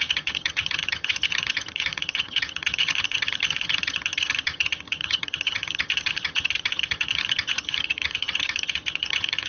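Fast, continuous typing on a custom 65% mechanical keyboard (Sequence with an FR4 plate, Wuque Aurora switches and PBT keycaps): a steady stream of quick key clacks with no pauses.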